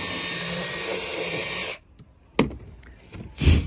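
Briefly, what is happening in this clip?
Cordless drill spinning a rotary burr bit, grinding the fractured gelcoat around a screw hole in a fiberglass deck to flare its edge.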